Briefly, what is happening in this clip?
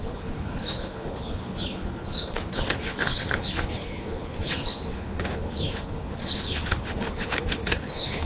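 Small scissors snipping through thin cardboard in several runs of quick cuts.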